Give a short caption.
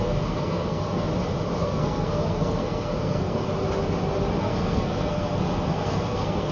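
Stockholm metro train running, heard from inside the carriage as a steady rumble.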